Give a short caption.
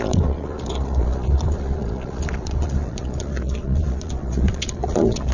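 A bunch of keys on a keyring jangling in the hand while walking.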